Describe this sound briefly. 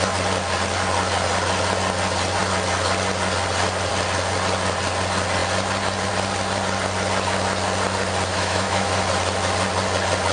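Ford Motorsport 460 cubic-inch big-block V8 with Cobra Jet aluminum heads running on an engine dyno.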